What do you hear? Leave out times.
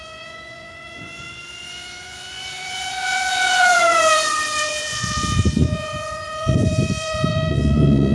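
Brushless electric motor and propeller of a WildHawk foam RC airplane whining at a high, steady pitch in flight.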